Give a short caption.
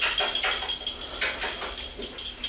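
Irregular light clicks and taps of plastic hair clippers being handled and their switch tried, with no motor running: the clippers don't start because the plug is not properly in the wall socket.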